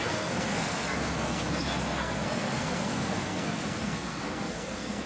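Steady rushing and splashing of water from a ship's side launch: the hull crashing sideways into the canal and the displaced wave surging up over the bank.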